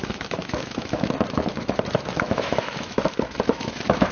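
Many paintball markers firing rapid strings of shots that overlap into a dense, irregular popping.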